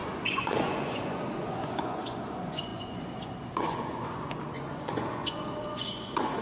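Tennis rally on an indoor hard court: a string of sharp pops as the ball is struck by the rackets and bounces on the court, about one every second or so, with a few short high squeaks.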